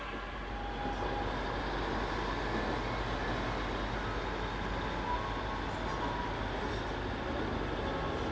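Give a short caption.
00 gauge model trains running on the layout track.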